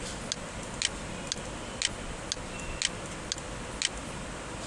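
Steady ticking: sharp, evenly spaced ticks, two a second, over faint background hiss.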